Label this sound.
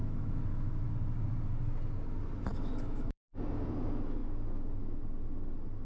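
vehicle engine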